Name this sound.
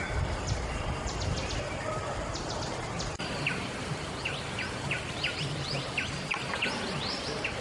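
birds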